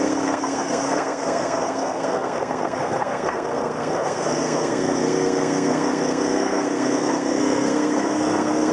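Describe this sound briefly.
Small scooter engine running while riding, its pitch shifting up and down with speed, under a steady rush of wind noise.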